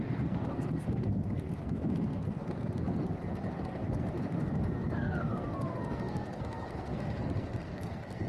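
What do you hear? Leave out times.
Lockheed P-38F Lightning's Allison V-12 engines running.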